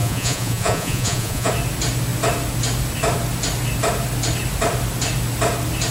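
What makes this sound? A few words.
car relay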